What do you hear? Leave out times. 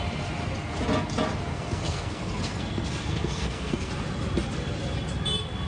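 Steady low rumble of street traffic.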